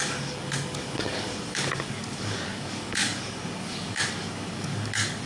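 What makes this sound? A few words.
click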